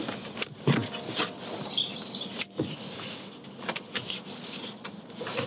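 Scattered clicks, knocks and rattles of a pushchair frame being handled while a part is worked into place to slot in.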